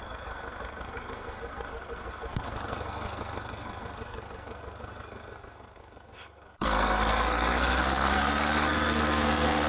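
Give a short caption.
A low, quieter rumble with a single click, fading away.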